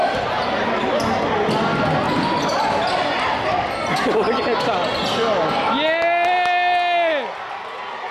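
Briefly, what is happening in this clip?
Basketball bouncing on a hardwood gym floor amid steady crowd chatter in a large, echoing gym.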